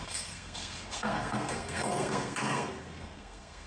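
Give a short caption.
Lengths of hollow steel tube knocking and clattering as they are handled and set down on a plywood workbench, a string of separate knocks.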